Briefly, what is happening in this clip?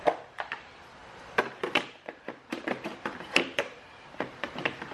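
Hard plastic knocks and clicks from handling a Griot's Garage compact sit-on creeper as its black plastic tray is fitted to the front of the seat.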